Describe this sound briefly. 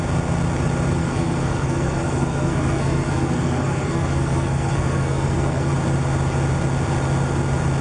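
Steady, unchanging low engine drone with a constant hiss over it and several held tones; it does not rise or fall in pitch.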